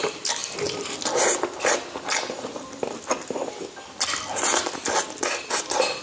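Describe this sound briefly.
Close-up eating sounds.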